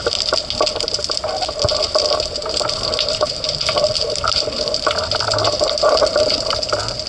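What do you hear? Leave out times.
Underwater ambience: a steady watery hiss with many small crackling clicks throughout.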